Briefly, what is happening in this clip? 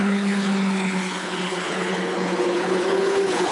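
Porsche 911 RSR 2.1 Turbo's turbocharged 2.1-litre flat-six racing engine accelerating hard through the gears over several passes. Its pitch climbs and drops back at each upshift.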